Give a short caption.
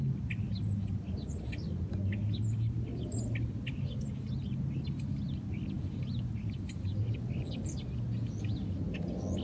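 A flock of small birds chirping in a tree: many short, high chirps overlapping without pause, over a steady low rumble.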